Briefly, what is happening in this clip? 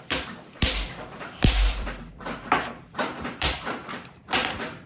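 Monkey knocking and rubbing a nail file on a stone countertop.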